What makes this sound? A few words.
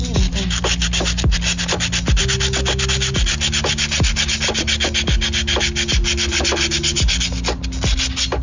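sandpaper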